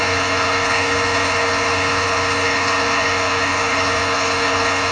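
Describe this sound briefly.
Electric hair clippers running with a steady, unbroken buzz.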